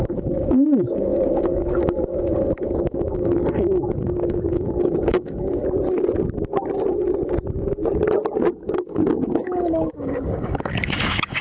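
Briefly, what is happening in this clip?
Underwater sound: a steady drone, most likely a boat's engine carried through the water, with many small clicks and gurgles.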